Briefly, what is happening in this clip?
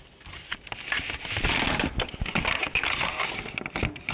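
Handling noise from reaching into a freezer.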